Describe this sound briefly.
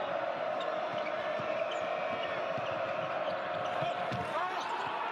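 Basketball arena game sound.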